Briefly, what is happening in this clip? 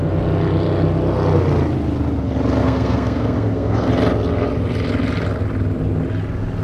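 A high-performance powerboat's engines running hard at speed, loud.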